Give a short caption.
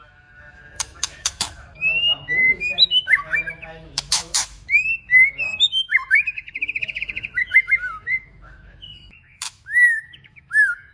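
White-rumped shama singing: varied whistled phrases with rising and falling glides.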